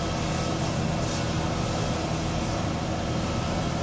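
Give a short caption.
Big diesel engines of a Volvo EC950E mining excavator and an XCMG XDE150 dump truck run steadily as the excavator swings and loads.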